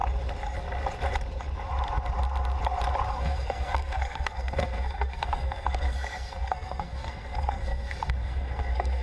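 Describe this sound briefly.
Bicycle ridden along a rough forest trail: heavy wind rumble on the camera microphone over the hiss of tyres rolling on the path, with frequent small rattles and clicks.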